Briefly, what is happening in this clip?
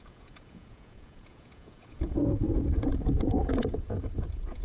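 Underwater sound of a diver moving through the sea.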